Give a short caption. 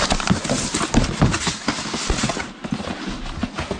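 Cardboard box being opened and its packing handled: cardboard flaps and papers rustling and scraping.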